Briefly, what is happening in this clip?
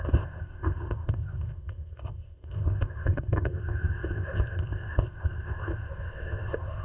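Mountain bike riding over a dirt forest trail, heard from a bike-mounted camera: a steady low rumble with rattles and knocks over bumps, and a whine that wavers in pitch.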